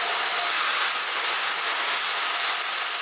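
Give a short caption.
Wood lathe spinning a cylindrical wooden vessel while a hand-held turning tool hollows out the inside: a steady scraping hiss of the tool cutting wood, with a few faint steady tones running through it.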